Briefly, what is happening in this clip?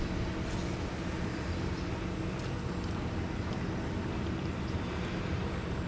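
Steady rumble and hum of road traffic on a bridge.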